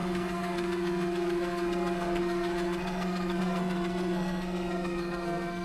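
A steady low hum with overtones, unchanging in pitch.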